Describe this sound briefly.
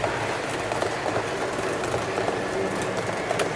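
HO-scale Roco DB class 110 model electric locomotive running with a train of coaches: a steady small-motor whine, with the wheels clicking over rail joints and points.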